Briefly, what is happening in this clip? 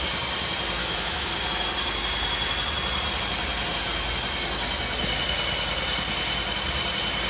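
Paint spray gun hissing steadily as it sprays paint onto drywall, with a faint high whine running under the hiss. The spray drops off briefly a few times.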